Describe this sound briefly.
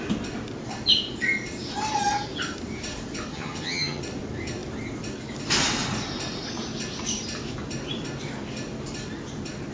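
A young raccoon and a Bernese mountain dog puppy playing through a wire cage.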